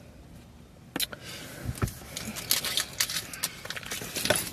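Rustling and a quickening run of clicks and taps, like objects being handled, starting about a second in after a near-quiet moment.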